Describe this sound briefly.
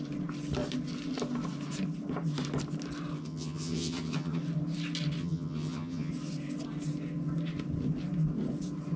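Paracord rustling and sliding under the fingers as the cords are pushed through a tight gap in the woven collar, with scattered small clicks and taps. A steady low hum runs underneath.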